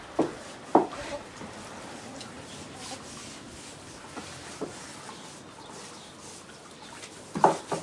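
Garden hose spraying water around the inside of a wooden chicken coop, a steady hiss. A few sharp knocks come twice about half a second in and twice near the end.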